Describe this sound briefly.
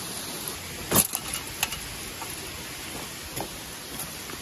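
Steady rush of a mountain stream.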